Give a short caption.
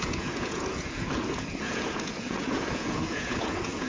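Mountain bike rolling fast down a dirt trail: steady tyre noise on dirt and gravel, broken by frequent clicks and rattles from the bike over bumps.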